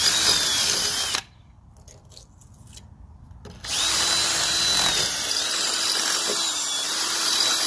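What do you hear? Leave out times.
Cordless drill with a masonry bit boring into brick, run in four bursts with short pauses between them: the motor whines steadily over a gritty grinding as the bit widens the hole to take a wall anchor.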